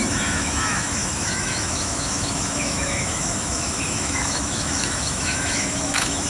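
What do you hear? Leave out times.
Outdoor bush ambience: steady high-pitched insect buzzing with small birds chirping on and off.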